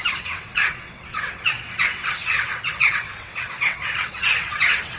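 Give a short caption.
A flock of jackdaws calling without pause.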